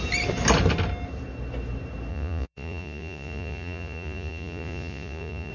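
Metro train's sliding passenger doors closing, ending in a thud about a second in. After a brief dropout, the train gives a steady low hum with a thin, steady high whine.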